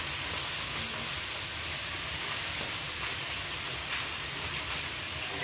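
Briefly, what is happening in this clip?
Chopped Chinese cabbage sizzling steadily in a wok over a gas flame, a constant frying hiss, with a few faint clinks of dishes.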